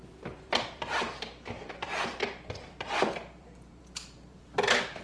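Scissors cutting into sealed trading-card pack wrappers, with the wrappers rustling and scraping in the hands: a string of short, irregular scratchy snips and rubs, the loudest about four and a half seconds in.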